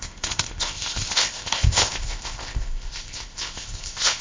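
A torn-open hockey card pack wrapper crinkling in the hands as the cards are pulled out and flipped through, making irregular crackles and rustles.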